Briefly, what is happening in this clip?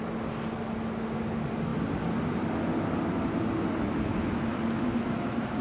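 Fire engine's diesel engine running as the truck pulls away.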